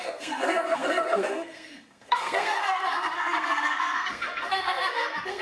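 Two girls laughing hard together, breaking off briefly about one and a half seconds in and then laughing again.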